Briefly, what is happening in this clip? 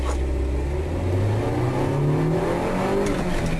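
Car engine heard from inside the closed cabin.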